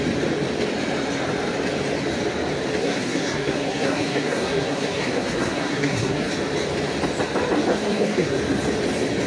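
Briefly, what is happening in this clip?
Freight train of covered hopper cars rolling past close by: a steady rumble and clatter of steel wheels on the rails.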